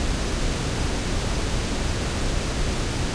Rain - Rpg
A background retro rain loop, created in Milkytracker from
white and brown sound waves.
If you use the resampler of your audio editing software,
you can create different effects with this sample.
Sounds like: "rain from indoors", "heavy rain", "light rain" etc...
This sound, as well as everything else I have uploaded here,
is completely free for anyone to use.
You may use this in ANY project, whether it be
commercial, or not.
although that would be appreciated.
You may use any of my sounds however you please.
I hope they are useful.